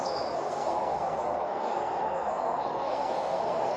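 Steady rushing of breath blown through a long metal bellows pipe into a campfire's glowing coals, reviving the embers into flame. A small bird chirps briefly at the start.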